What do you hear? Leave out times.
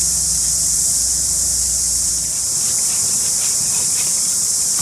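Loud, unbroken chorus of cicadas, steady and high-pitched.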